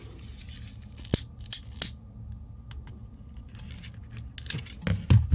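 Handling noises from small workbench tools and a PVC battery holder: scattered sharp clicks and taps, with a few low bumps about four and a half seconds in.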